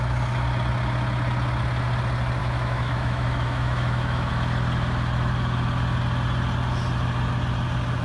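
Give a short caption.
Heavy diesel truck engine running steadily at low speed while slowly pulling a heavy load, a deep even hum with no revving.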